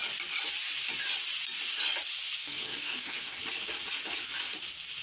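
Thin-cut potato sticks sizzling in hot oil in a metal kadhai on full flame, with a spatula stirring and scraping through them at times.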